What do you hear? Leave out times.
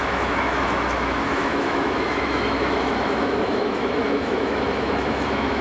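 F-15E Strike Eagle's twin turbofan engines at taxi power.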